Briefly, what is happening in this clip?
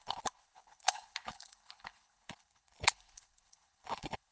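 Pressed-tin toy boat hull being taken apart with a metal pick: a series of sharp metallic clicks and clinks as the tin tabs are pried and the hull halves knock together.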